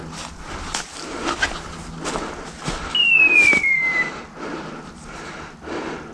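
Footsteps crunching through dry fallen leaves, with a sharp snap about half a second in. A single falling whistle, about a second long, sounds near the middle and is the loudest sound.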